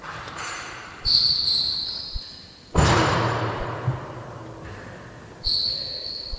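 Court-shoe squeaks on the floor of a rackets court, one about a second in and another near the end. About three seconds in comes a single sharp smack of the hard rackets ball, which echoes off the walls.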